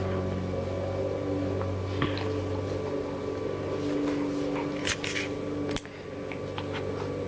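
A steady low hum, with a few soft rustles and small clicks as a small dog squirms and rolls on the bedding.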